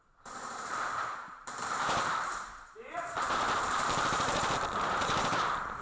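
Airsoft rifle fire on full auto, echoing in a hallway: short bursts early on, then nearly continuous rapid fire from about three seconds in. A brief shout comes just before the long burst.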